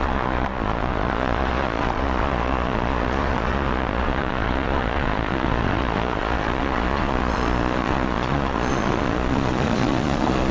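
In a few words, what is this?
train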